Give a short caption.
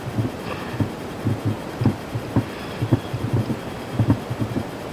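Soft, irregular knocks and small clicks of a screw being driven by hand into the plastic transmission case brace of a nitro RC car, the tool and parts tapping against each other.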